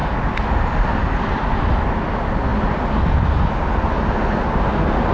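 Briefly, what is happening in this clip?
Wind and road noise on the action-camera microphone of a moving road bike: a steady rushing with low buffeting rumble.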